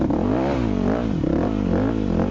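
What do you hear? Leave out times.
2006 Yamaha 250 dirt bike's single-cylinder engine running at a steady part throttle while riding a dirt trail.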